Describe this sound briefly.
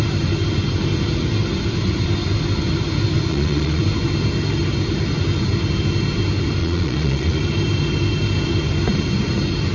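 Steady cabin noise inside a Boeing 777-300ER airliner flying at low altitude on approach: a constant low rumble of airflow and its GE90 engines, with a few steady hums and no change throughout.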